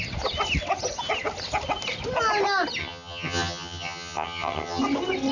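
Aseel chickens clucking: a run of short, falling calls, with one longer call about two and a half seconds in.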